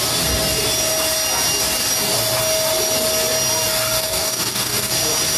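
Canister vacuum cleaner running steadily as its floor head is pushed over a rug, with a steady whine over the rush of suction. A soft knock just under half a second in.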